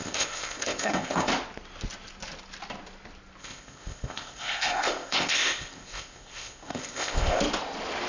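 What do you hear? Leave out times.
Plastic freezer baskets and frozen food being set back into a bottom-freezer drawer.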